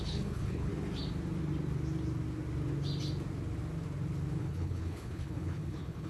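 Steady low engine hum, with three short bird chirps in the first few seconds.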